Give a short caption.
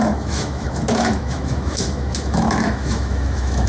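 Scissors cutting through a cardboard box: a series of short snips and scrapes in clusters, with pauses between them.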